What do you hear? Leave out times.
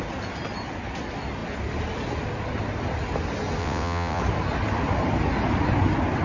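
Street traffic noise.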